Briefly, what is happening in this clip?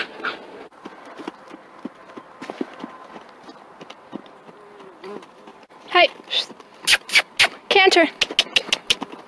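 A horse moving about a dirt pen.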